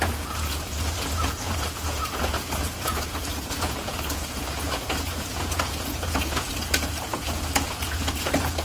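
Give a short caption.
Light rain: scattered raindrops pattering on fallen leaves and wet ground, each drop a separate small tick over a soft steady hiss.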